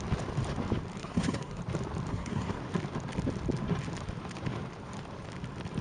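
Dog sled running along a packed snow trail behind a trotting dog team: steady scraping hiss of the sled over the snow with quick, irregular pattering of the dogs' paws.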